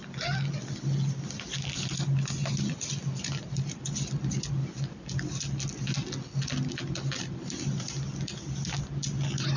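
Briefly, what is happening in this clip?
Newborn kittens giving a few faint, short squeaky mews while nursing.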